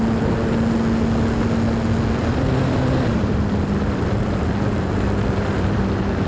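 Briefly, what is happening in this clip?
Radio-controlled Pitts Special model biplane's motor and propeller, heard from a camera on board, a steady hum over rushing airflow.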